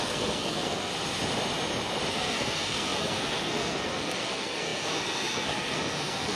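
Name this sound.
jet engine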